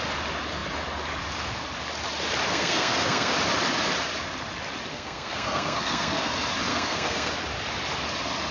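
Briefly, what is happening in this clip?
Small waves lapping and washing up a shell-and-gravel beach.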